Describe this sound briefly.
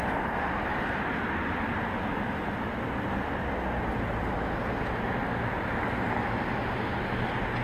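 Road traffic: car and truck engines running and passing by, over a steady background noise.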